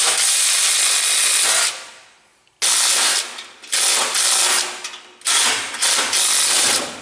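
Cordless impact wrench hammering on bolts of a tracked vehicle's sprocket assembly arm, loosening them to take the arm off. It runs in about six loud bursts of one to two seconds each, the first the longest.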